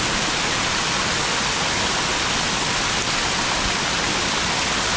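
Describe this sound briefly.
Steady, even rush of water from a tall, narrow waterfall plunging down a rock face, a continuous hiss with no break or change.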